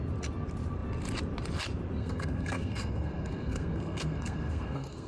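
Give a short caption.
Spatula scraping and clicking on a concrete roof as it spreads and smooths thick asphalt leak sealant along a crack, over a steady low rumble.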